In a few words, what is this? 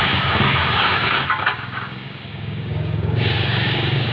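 jigsaw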